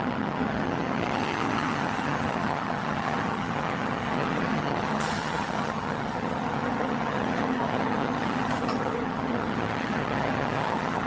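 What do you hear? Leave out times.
Road traffic in slow stop-and-go flow: cars and trucks idling and moving past.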